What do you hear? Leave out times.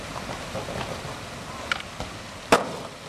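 A skateboard landing and rolling through shallow running water, with steady splashing and water noise. Sharp smacks from the board come through it.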